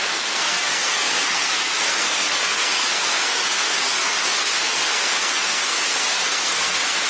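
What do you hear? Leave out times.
Steady tropical rain falling, an even, unbroken hiss with no let-up and no single drops standing out.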